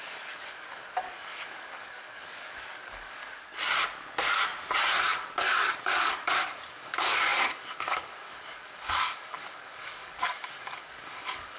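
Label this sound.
dough scraper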